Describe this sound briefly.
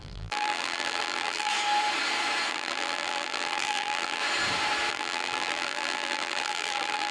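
Table saw ripping a thin strip of wood.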